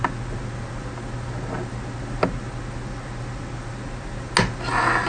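Handling noise: a few light clicks, then a sharp, much louder click about four and a half seconds in, followed by a brief rustle and one more click, over a faint steady low hum.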